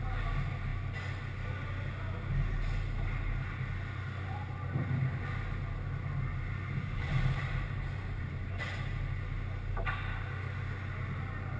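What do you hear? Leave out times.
Ice hockey rink ambience: a steady low hum.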